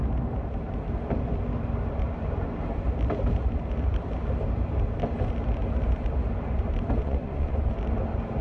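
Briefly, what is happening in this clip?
Diesel railcar running along the track: a steady engine hum over low wheel-and-rail rumble, with occasional clicks from the wheels.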